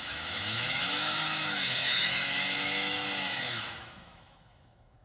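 Ford F-150's 2.7-litre twin-turbo EcoBoost V6 revving hard through a burnout, the rear tyres spinning and hissing on the road. The revs climb and drop twice, then die away about four seconds in.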